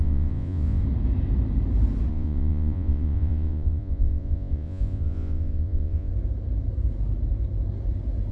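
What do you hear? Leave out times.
Steady low rumble of a regional express train in motion, heard from inside the passenger carriage: wheels running on the rails with the carriage's running noise.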